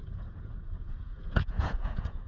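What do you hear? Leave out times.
Wind rumbling on the microphone over the water noise around a small open fishing boat.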